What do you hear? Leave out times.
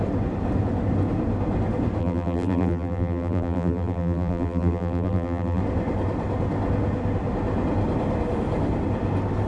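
JR West 221 series electric train running between stations: a steady rumble of wheels on rail with a low hum, and a few faint clicks.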